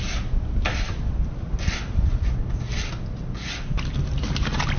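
Kitchen knife cutting a hot pepper on a plastic cutting board: a handful of separate cuts, about one a second. Near the end comes a dense patter of splashing and rubbing as vegetables are washed in a bowl in a steel sink.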